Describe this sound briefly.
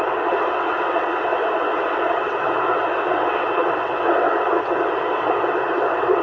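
Yaesu FT-450 transceiver receiving the 27 MHz CB band in AM as it is tuned down through the channels: steady, narrow-band static hiss.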